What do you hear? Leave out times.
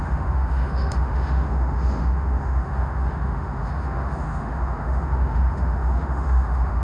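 Outdoor background noise: a steady low rumble with a faint hiss above it.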